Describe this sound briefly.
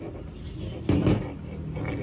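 Scattered metallic clicks and knocks as a removed hood latch assembly, with its cable and switch, is handled and worked apart by hand.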